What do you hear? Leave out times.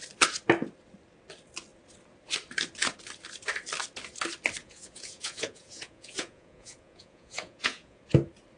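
A deck of tarot cards shuffled by hand, the cards flicking and slapping against each other in quick, irregular bursts.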